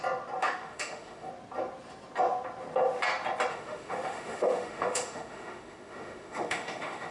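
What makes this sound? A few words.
metal bed frame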